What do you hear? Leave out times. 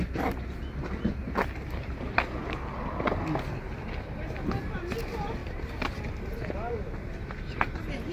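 Outdoor crowd ambience: faint voices of nearby people talking, with occasional sharp clicks and a low steady rumble underneath.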